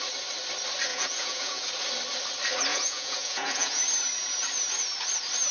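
Dental drill (handpiece) whining at a high pitch as its bur grinds down a tooth's post-and-core build-up to shape it for a crown. Its pitch dips and recovers several times as the bur bears on the tooth.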